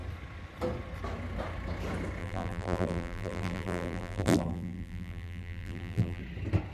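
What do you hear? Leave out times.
A heavy vehicle engine running steadily with a low rumble, with scattered metal clanks and knocks.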